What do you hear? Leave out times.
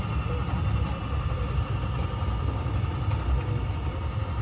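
Two Mamod Boulton model diesel locomotives double-heading a train: a steady mechanical whine with a low rumble of wheels on the track.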